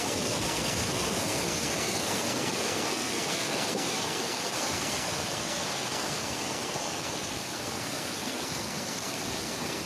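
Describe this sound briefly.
Sea surf washing over and breaking against shore rocks, a steady rushing noise.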